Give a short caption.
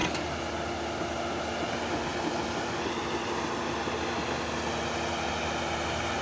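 Huina 1550 remote-control excavator working.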